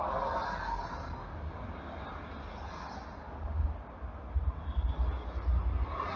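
Heavy highway traffic passing close by: engine and tyre noise of vans, cars and city buses over a deep low rumble. It eases off in the middle and builds again in the second half as a city bus comes past.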